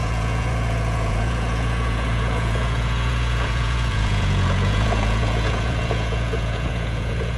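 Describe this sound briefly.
Heavy diesel engine of earthmoving machinery running steadily.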